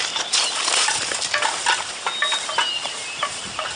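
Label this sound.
footsteps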